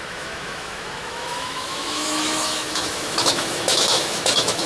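Street noise with a motor vehicle going by, its engine note rising, followed near the end by a rapid run of sharp clacks and clatter.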